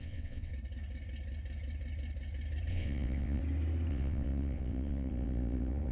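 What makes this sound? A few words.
truck engine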